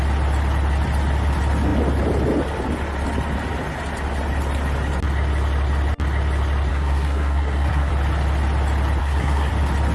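Vehicle engine running steadily and loudly with a strong low hum. It drops out for a split second about five and a half seconds in.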